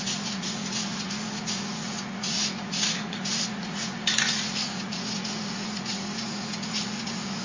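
Aerosol spray paint can hissing steadily as paint is sprayed, broken by a few brief pauses where the nozzle is let off, over a steady low background hum.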